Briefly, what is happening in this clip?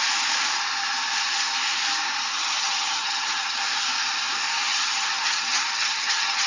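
Water running from a handheld shampoo-basin sprayer as a steady hiss.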